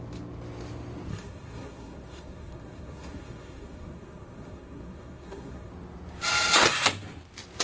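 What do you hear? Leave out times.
Homemade compressed-air gun firing.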